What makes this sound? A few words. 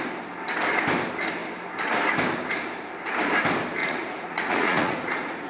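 power press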